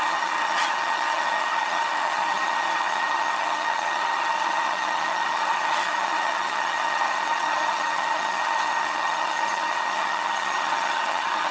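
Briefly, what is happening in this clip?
Steady whirring hum of a workshop fan.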